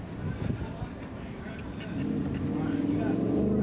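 Car engine running at a drive-thru window, rising to a louder, steady note about halfway through as the car pulls forward.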